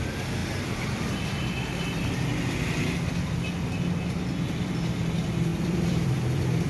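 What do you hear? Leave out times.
A steady low rumble runs throughout, with scattered sharp clicks and taps from pliers and hand tools working stiff wire leads.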